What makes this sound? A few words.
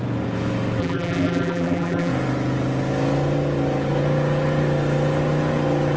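truck engine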